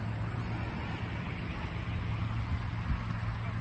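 Steady engine drone with a strong low hum, with a single low thump about three seconds in.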